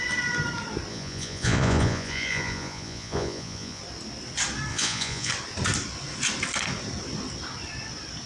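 Cat meowing: two short calls, the second rising, with a loud thump between them. Then several sharp clicks and scuffs.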